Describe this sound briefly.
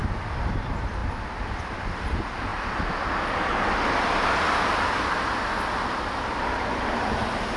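Car driving through city traffic: steady road noise with a strong low rumble, swelling a few times as it goes.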